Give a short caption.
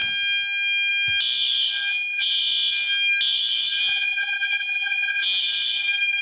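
Two System Sensor fire alarm horns sounding together: loud blasts in the temporal-three evacuation pattern (three blasts, a pause, repeated) over a steady continuous tone.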